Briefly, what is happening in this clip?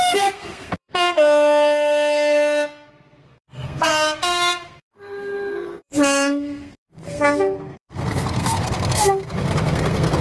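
A rapid run of British train horns, some twenty short blasts from different trains cut one after another, many of them two notes that step up or down in pitch.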